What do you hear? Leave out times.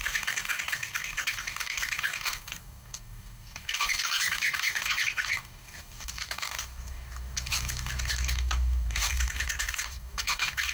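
Foam sanding buffer rubbed rapidly back and forth over the clear plastic window piece of a diecast toy car: a fast, scratchy rasp of many short strokes. It comes in several spells.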